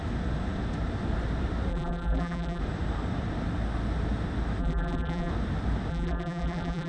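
Airliner cabin noise in flight: the engines and rushing airflow make a steady, deep roar with no change in pitch.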